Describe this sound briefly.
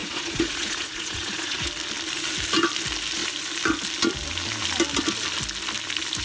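Sliced red onions frying in hot oil in an aluminium pot, a steady sizzle, with a metal blade scraping and clinking against the pot as they are stirred.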